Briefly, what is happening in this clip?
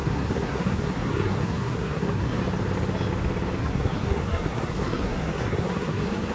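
A steady low mechanical hum with several held low tones over a rumbling background, and faint distant voices.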